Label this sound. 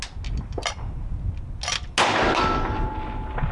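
rifle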